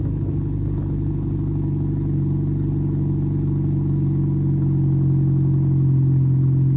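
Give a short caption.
Mazda MX-5 Mk3's 2.0-litre four-cylinder engine breathing through a muffler-delete exhaust.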